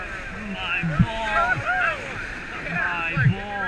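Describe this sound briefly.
Whitewater rapids rushing steadily around an inflatable raft.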